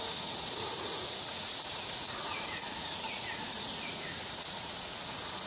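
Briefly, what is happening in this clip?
Steady chorus of insects, a continuous high-pitched drone.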